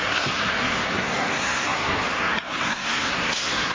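Indistinct voices and shouting from spectators and players, echoing in an indoor ice rink, with a few sharp knocks in the second half.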